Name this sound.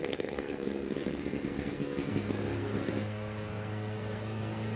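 helicopter engine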